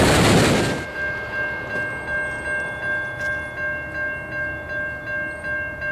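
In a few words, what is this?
train horn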